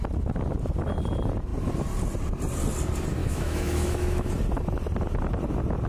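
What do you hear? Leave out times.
Wind buffeting the microphone on a moving motorbike, over the steady running of the bike and road traffic.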